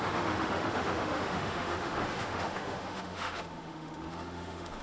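Range Rover L405's engine working under load as the SUV climbs a steep sandy ledge, its tyres scrabbling and throwing up sand. The noise is loudest in the first couple of seconds, then eases.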